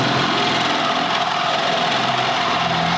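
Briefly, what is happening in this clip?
Cordless drill drilling out holes in a pickup's bed side rail, with a high whine.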